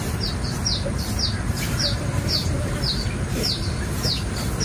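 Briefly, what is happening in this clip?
A small bird chirping faintly.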